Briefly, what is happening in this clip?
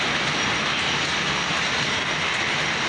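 Paper bag making machines running: a loud, steady mechanical clatter of rollers, shafts and drive belts.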